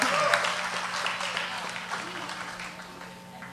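Small audience applauding, loudest at the start and dying away over a few seconds, over a steady low hum.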